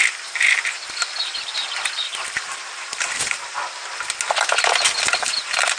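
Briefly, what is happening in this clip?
Small workbench handling sounds.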